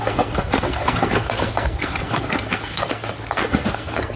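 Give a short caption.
Horses walking through a shallow creek, hooves splashing and clopping in an uneven run of steps.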